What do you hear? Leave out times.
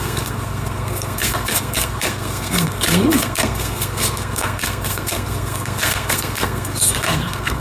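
A deck of tarot cards being shuffled and cut by hand: a long run of irregular, crisp card clicks and snaps.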